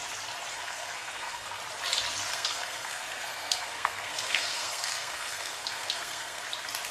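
Breadcrumb-coated corn cheese balls deep-frying in very hot oil in a kadhai: a steady sizzle with scattered small pops and crackles as more balls are slipped in.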